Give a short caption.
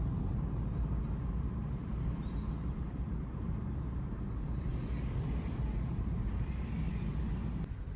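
Steady road noise of a car driving at speed on a highway, heard from inside the car: a constant low rumble of engine, tyres and wind.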